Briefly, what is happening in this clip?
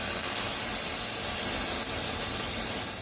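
Wire-feed welding arc hissing and crackling steadily while weld is laid on a steel excavator bucket, in several long passes with short breaks between them.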